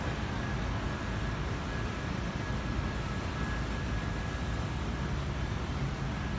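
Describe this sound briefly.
City street traffic: a steady low rumble of car and motorcycle engines and tyres passing close by, with a faint steady high-pitched whine underneath.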